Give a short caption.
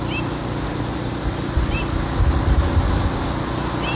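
Small birds chirping, short high calls repeated all through, over a steady low hum.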